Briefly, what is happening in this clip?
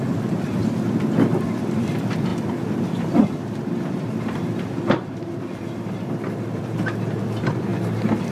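Bucket-wheel excavator at work: the wheel turning with a steady mechanical rumble, hum and clatter as its buckets cut into earth.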